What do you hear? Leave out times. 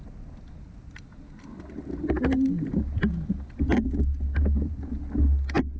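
Underwater sound picked up through a diving camera's housing: a low churning rumble of water moving around the swimming diver, with many scattered sharp clicks. It dips briefly quieter late on.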